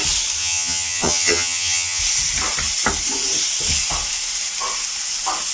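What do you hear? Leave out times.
Diced onion and green pepper sizzling in a frying pan, with the irregular scraping and knocking of a wooden spatula stirring them against the pan.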